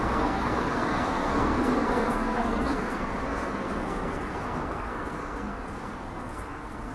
Steele, Essen, Deutschland - grendplatz nachts
essen-steele: grendplatz nachts
Essen, Germany, 26 October 2014, 02:20